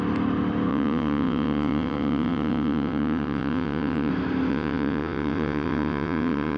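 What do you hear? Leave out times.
Airboat's 383 big-block V8 and propeller running steadily at speed, a continuous engine drone.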